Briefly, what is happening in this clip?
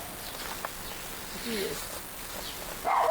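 A dog making a few short calls that slide in pitch.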